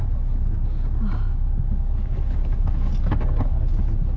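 Airport bus engine running with a steady low rumble, heard from inside the passenger cabin.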